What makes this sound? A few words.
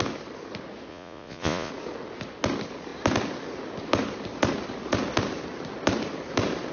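fireworks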